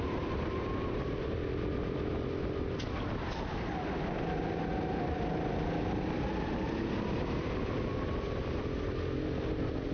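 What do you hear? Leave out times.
Onboard sound of a Sodikart rental go-kart at racing speed, its motor's pitch climbing on the straights and dropping back into the corners several times.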